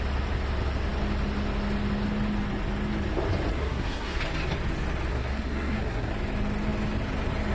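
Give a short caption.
Doosan hydraulic excavator's diesel engine running steadily while working, a constant low drone with a tone that swells and eases as the boom and bucket move.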